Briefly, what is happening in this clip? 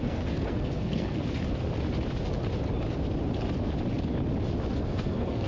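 Strong wind buffeting the microphone with a steady low rumble, over water rushing and splashing with many short hisses, aboard a Hobie Fox sailing catamaran under way.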